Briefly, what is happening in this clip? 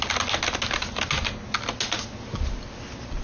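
Typing on a computer keyboard.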